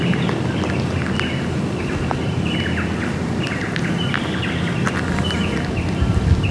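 Small birds chirping repeatedly with short falling calls, over steady outdoor background noise and a low rumble, with a few faint scattered ticks.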